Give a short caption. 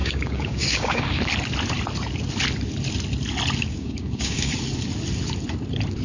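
Shallow muddy water sloshing and splashing as a man wades through it and reaches into it by hand, with scattered short splashes and knocks over a steady low rumble.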